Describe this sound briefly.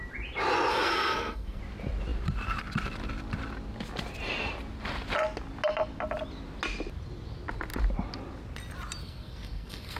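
Scattered knocks and clicks from wood being handled.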